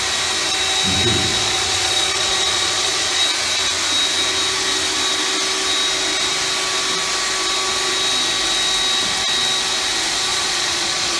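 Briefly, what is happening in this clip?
Handheld electric drill running, likely boring holes in the steel tubing of the frame.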